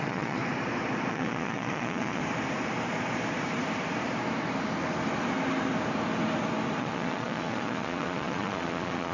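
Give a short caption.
Steady drone and rush of a car ferry under way: the ship's engine hum under wind and the wake churning along the hull.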